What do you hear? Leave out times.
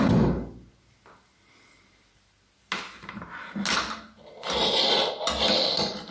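Parts of a SilverCrest hand blender being handled: a string of separate plastic knocks, clicks and rustles as the motor unit, cord and attachments are moved about on the counter.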